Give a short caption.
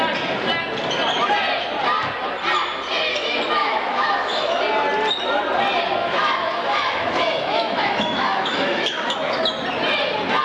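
Basketball dribbling and bouncing on a gym's hardwood floor during a game, with continuous spectator chatter and shouts echoing through the hall.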